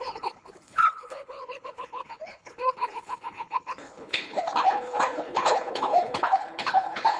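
A toddler giggling in quick, evenly repeated 'ha-ha-ha' bursts. About four seconds in it changes to an infant's breathy belly laughter in rapid, uneven bursts.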